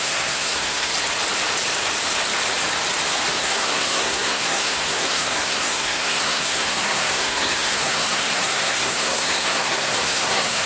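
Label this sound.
rain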